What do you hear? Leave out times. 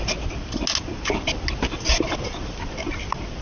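Hands handling a box of wooden ice-cream sticks and wrapping jute twine around it: scattered light taps, clicks and rustles.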